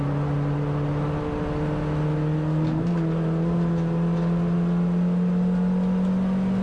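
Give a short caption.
Mini Cup race car engine running hard at high revs, its note holding steady for long stretches and stepping down or up in pitch a few times with gear changes and braking.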